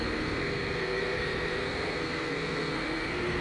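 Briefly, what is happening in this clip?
Syma X5C quadcopter's small coreless motors and propellers whining close to its onboard camera, the pitch wavering up and down as the throttle changes.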